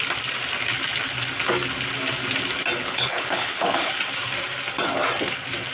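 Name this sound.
frying onion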